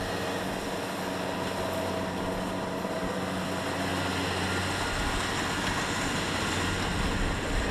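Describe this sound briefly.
Kubota DC-70 Plus combine harvester running steadily while harvesting rice: a constant diesel engine hum mixed with the noise of its cutting and threshing machinery.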